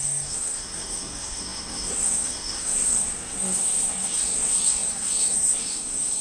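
Tropical forest insects trilling in a steady, high-pitched chorus that swells and eases, with fainter, lower chirps repeating in the second half.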